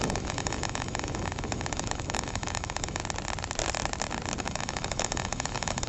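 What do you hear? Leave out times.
Wind rushing over the microphone of a phone on a moving Honda Revo Fi single-cylinder underbone motorcycle, with the engine and road noise underneath at steady cruising speed.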